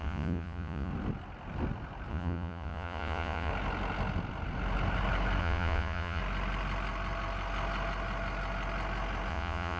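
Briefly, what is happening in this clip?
2005 Ford F-450's 6.0-litre Power Stroke V8 turbo-diesel idling steadily.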